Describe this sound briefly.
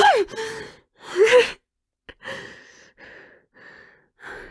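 A woman's voice making wordless, distressed sighs.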